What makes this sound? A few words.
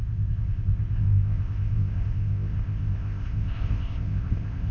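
boat engine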